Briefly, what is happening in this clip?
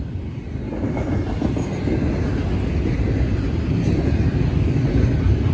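Double-stack intermodal well cars of a Canadian National freight train rolling past at speed, with a steady rumble and clatter of steel wheels on rail.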